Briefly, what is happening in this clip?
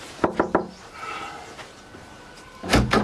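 Knocking on a door.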